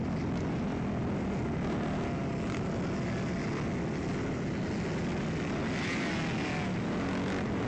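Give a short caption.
Several motocross dirt bikes revving and passing at close range, their engine notes rising and falling as they ride by. Loud throughout.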